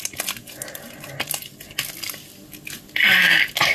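Sticky homemade slime being kneaded and pulled apart by hand: a run of small crackling, tearing clicks as it sticks to the fingers and peels off, the slime still too sticky after the activator. One louder burst about three seconds in.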